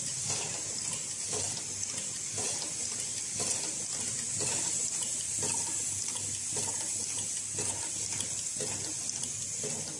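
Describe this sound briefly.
Automatic pencil-sharpener assembly machine running: a steady high hiss over a low hum.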